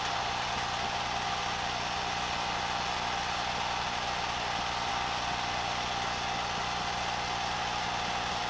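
Film projector running: a steady motor hum and hiss with a constant high whine.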